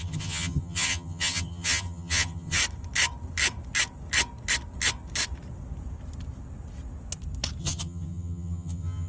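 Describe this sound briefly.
Ratchet with a 6 mm hex bit clicking as it turns out the rotor's hex-head retaining screw.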